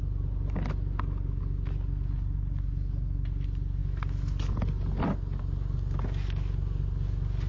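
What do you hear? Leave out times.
Pickup truck engine running steadily at low revs, with scattered short knocks and clatter of things being handled.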